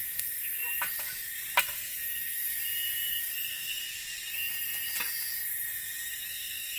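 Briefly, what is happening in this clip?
Machete (golok) chopping into a bamboo stem.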